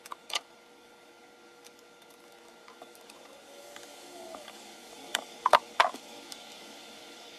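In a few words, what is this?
cordless screwdriver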